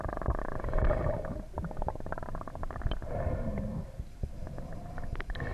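Underwater sound picked up by a camera submerged in a lake: a muffled rumbling and gurgling, with many small clicks and crackles scattered through it.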